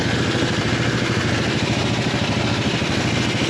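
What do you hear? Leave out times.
Gas pressure washer's small engine running steadily under load, with the hiss of the water jet spraying.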